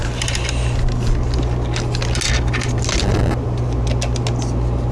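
Small clicks and light rattles of a string of beads and a thin chain being handled against a popsicle-stick swing frame, the sharpest click a little over two seconds in, over a steady low hum.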